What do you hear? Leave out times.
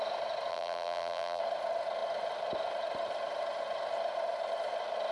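Radio-controlled wheel loader's hydraulic pump and electric motors whirring steadily as its arm and grapple fork work a boulder onto a trailer. The pitch rises and falls several times as the arm is moved.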